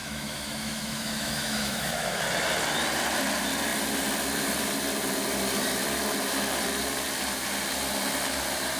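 Large agricultural spraying drone with 30-inch (75 cm) propellers flying close by: a steady, loud rotor whir whose pitch shifts slightly as the motors adjust, growing louder over the first couple of seconds.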